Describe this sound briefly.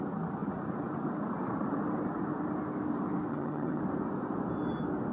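Steady rush of wind and road noise from riding a Zero SR/F electric motorcycle.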